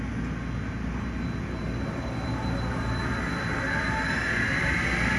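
Rubber-tyred Wenhu line metro train approaching the station: a steady low rumble growing louder, with a whine that rises in pitch from about two and a half seconds in.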